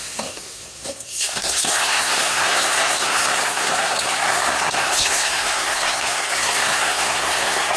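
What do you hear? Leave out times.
Pieces of chandrakanti pitha (moong dal dough) go into hot oil in a kadai. First it is quiet with a few light knocks.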